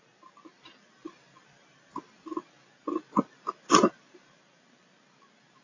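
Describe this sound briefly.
A few faint, scattered clicks and taps, short and irregular.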